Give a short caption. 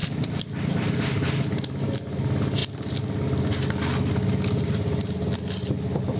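Engine running steadily with a low, even drone.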